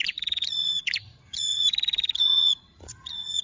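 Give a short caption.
A caged prenjak singing.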